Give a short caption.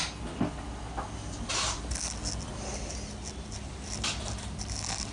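A few faint clicks and knocks over a low steady hum.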